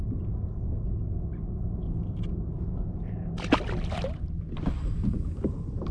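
Steady low wind and water noise around a kayak, with a sharp clatter about three and a half seconds in, then a rustling hiss and a few knocks.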